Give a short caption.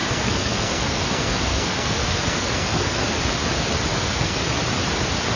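A steady, unchanging hiss like static, spread evenly from low to high pitch, with no other sound over it.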